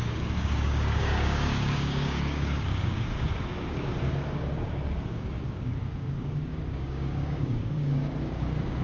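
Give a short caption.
Street traffic: motor vehicles passing one after another over a steady engine hum.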